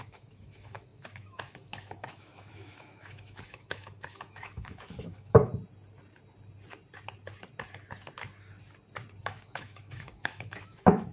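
Tarot cards being shuffled by hand: a run of quick, light card ticks and flicks, broken by louder thumps about five and a half seconds in and twice near the end.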